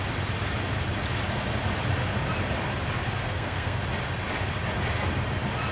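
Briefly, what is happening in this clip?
Freight train of BNSF covered hopper cars rolling past at close range, a steady low rumble of wheels on rail with the diesel locomotives pulling away at the head end.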